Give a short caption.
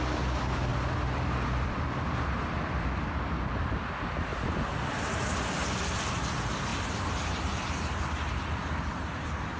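Road traffic passing close by: a steady rush of tyre and engine noise.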